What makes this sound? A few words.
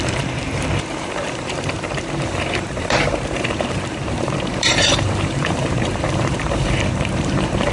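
spoon stirring pot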